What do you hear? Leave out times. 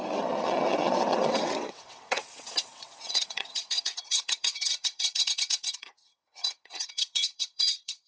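A steel file drawn in quick rasping strokes, in bursts with short pauses, across the hardened edge of a cleaver blade forged from leaf-spring steel: a file test, showing that the blade is still hard.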